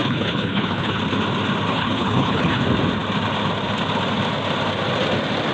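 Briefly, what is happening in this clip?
Yanmar YH850 rice combine harvester running under load as it cuts and threshes rice: a loud, steady diesel engine drone mixed with the clatter of the cutting and threshing gear.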